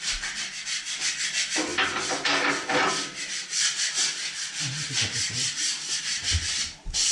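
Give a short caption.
Hands handling plumbing tools and parts on a cloth.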